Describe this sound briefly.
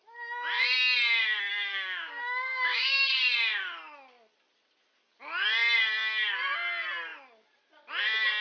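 A domestic cat meowing over and over.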